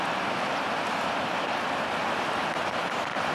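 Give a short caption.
Steady outdoor hiss.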